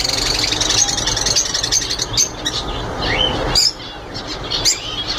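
Budgerigars chattering: a dense, high warbling chirp with several sharp squawks scattered through it, dipping quieter for about a second past the middle.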